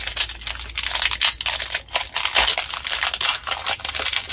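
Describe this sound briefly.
Pokémon booster pack's foil wrapper crinkling and being torn open. A few soft clicks of card handling come first.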